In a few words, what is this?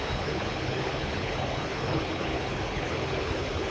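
induction cooktop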